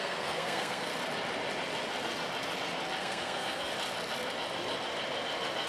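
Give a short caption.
O-gauge three-rail model trains running: a steady rumble of wheels on the track with fine clicking, slowly getting louder as a train comes closer.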